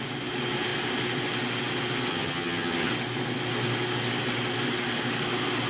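Drill press motor running steadily while a brad-point wood bit bores into a wooden board.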